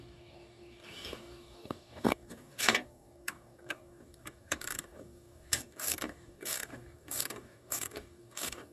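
Socket ratchet clicking in repeated strokes as the nuts for the fan and water pump pulley are snugged down. The strokes start about one and a half seconds in and come roughly every half-second to second.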